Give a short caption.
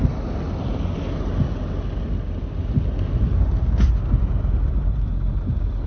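Intense thunderstorm wind buffeting a moving car, mixed with the car's low road rumble, heard from inside the cabin.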